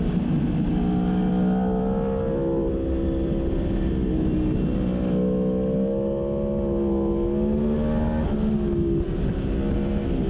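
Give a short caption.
Aprilia Tuono motorcycle engine heard from the rider's seat, its pitch climbing under throttle and sinking as it backs off through the bends. Its pitch drops abruptly a few times, over a steady rush of wind.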